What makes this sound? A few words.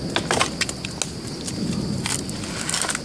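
mortar and pestle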